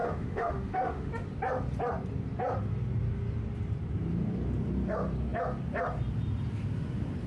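A small dog barking: a quick run of about seven sharp, high barks, then three more about five seconds in.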